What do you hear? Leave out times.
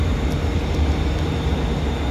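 A steady low hum with a faint, steady high-pitched whine above it.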